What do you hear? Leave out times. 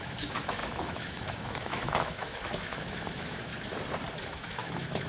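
Rustling and crinkling of plastic packaging and stiff nylon storage bags being unpacked and handled, with scattered light knocks.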